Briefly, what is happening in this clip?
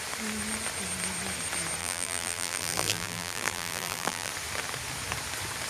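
Rain falling steadily onto open pond water: an even hiss with a few scattered drop ticks.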